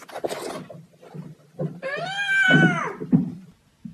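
A person's "oh no!" exclamation, pitch-shifted so high that it sounds squeaky and animal-like, rising and then falling in one call. Before it come a few soft thumps and scuffs from the husky puppy tumbling on the carpeted stairs.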